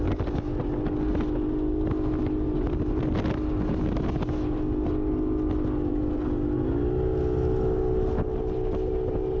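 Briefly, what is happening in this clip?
Speedboat outboard motor running at speed, its steady drone slowly sagging in pitch.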